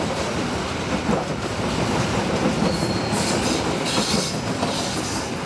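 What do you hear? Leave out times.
A diesel-electric locomotive runs toward the listener with its engine humming.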